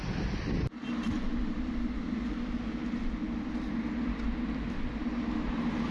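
A moving road vehicle's engine and road rumble, a steady hum that begins after an abrupt cut about a second in; wind-like noise comes before the cut.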